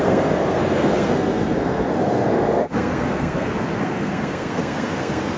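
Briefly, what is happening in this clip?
Sea surf breaking and washing up on a sandy beach, a steady rushing wash that swells and eases, dropping out for an instant a few times.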